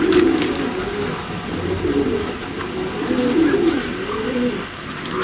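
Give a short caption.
Domestic pigeons cooing: a run of faint, low, warbling coos, one after another, with faint scattered clicks among them.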